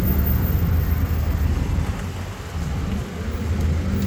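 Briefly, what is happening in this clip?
Low, steady engine and road rumble of a motor vehicle driving through city traffic, heard from on board.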